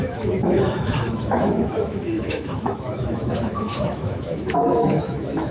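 Background murmur of voices in a busy hall, with a few sharp clicks and a louder burst of sound near the end.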